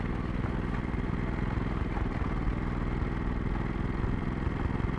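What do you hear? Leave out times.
Motor scooter engine running steadily while it is ridden over a dirt road, with a few short knocks scattered through.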